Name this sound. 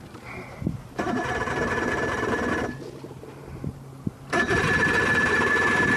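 outboard starter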